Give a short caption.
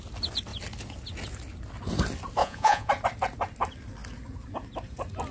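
Chickens clucking.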